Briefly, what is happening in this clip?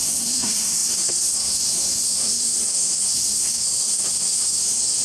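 Cicadas in the surrounding trees droning in a steady, high-pitched, unbroken chorus.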